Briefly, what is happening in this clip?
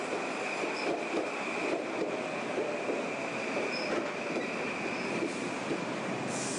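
Metro-North M8 electric train pulling into the station.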